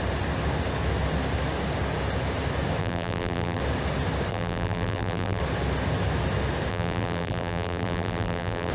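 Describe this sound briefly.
Steady rushing noise of airflow and engines heard from inside an Airbus A320ceo in flight on approach.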